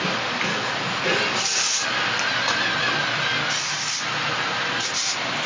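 Short spritzes of hair spray, three main bursts of hiss a second or two apart with a fainter one before them.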